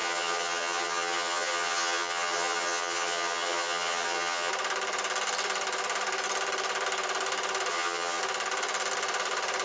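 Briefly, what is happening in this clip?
Cine film projector running steadily: an unbroken mechanical whir from the projector's motor and film transport, which is all there is to hear on this silent home movie.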